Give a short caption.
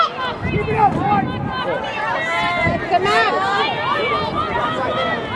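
Lacrosse players and coaches shouting across the field, many overlapping high-pitched calls.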